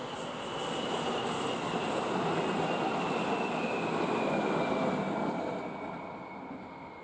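A JR Shikoku electric commuter train passing: its wheels run on the rails in a steady noise that swells to a peak in the middle and then fades as it goes by. A thin high tone above the noise slowly falls in pitch as the train passes.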